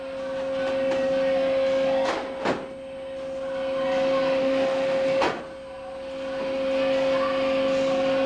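Steady hum of a fish-processing line's machinery with a constant tone, broken by sharp clanks of metal pans: two close together about two and a half seconds in and one about five and a half seconds in.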